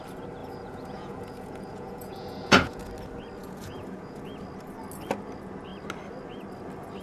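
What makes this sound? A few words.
cooking pot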